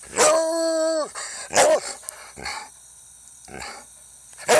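Treeing Walker Coonhound baying: a long bawl of about a second that drops in pitch at its end, a short loud bark, a few fainter barks, then another long bawl near the end.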